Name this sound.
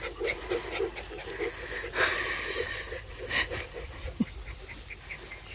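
dog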